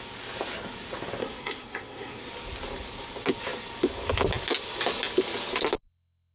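Handling noise from parts and tools on a workbench: scattered light clicks and taps, coming louder and closer together in the last couple of seconds, then cutting off abruptly about five and a half seconds in.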